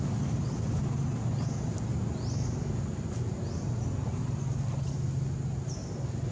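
Outdoor ambience: a steady low rumble under a constant high-pitched hum, with short rising chirps repeating about once a second.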